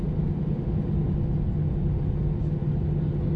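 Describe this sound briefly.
Airbus A320 cabin during taxi: the steady low rumble and hum of the jet engines and aircraft running at taxi power, with a few faint ticks.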